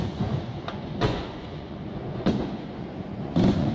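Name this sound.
fireworks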